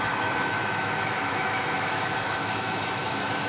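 Metal lathe running at slow speed under power feed while a long-series 10 mm drill bores into grade 5 titanium: a steady machine hum with a constant thin whine.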